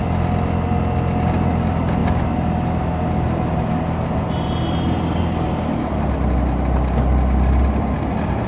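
Auto-rickshaw engine running steadily while the vehicle drives, heard from inside the open cab with road noise. About six seconds in, the engine note drops lower for a couple of seconds.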